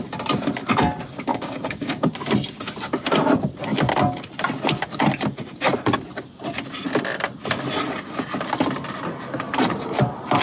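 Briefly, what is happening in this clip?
Irregular plastic clicks, knocks and rattles of a Lexus CT's factory radio unit being wiggled and pulled forward out of the dash by hand, with a few sharper knocks along the way.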